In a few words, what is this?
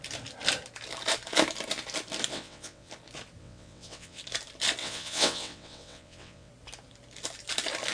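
foil wrapper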